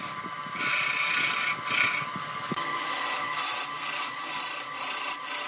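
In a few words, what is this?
wood lathe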